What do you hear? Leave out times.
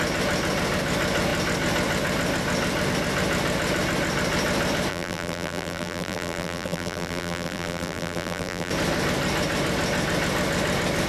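Starting-air compressor for a large engine running steadily, filling the compressed-air supply used to start the engine.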